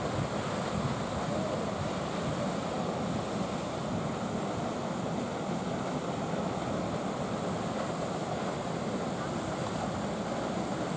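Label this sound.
waterfall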